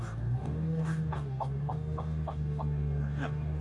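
Koenigsegg Regera's twin-turbo V8 running at low speed in the open cabin, its drone stepping up in pitch about half a second in. Over it, a man laughs in short bursts, about three a second.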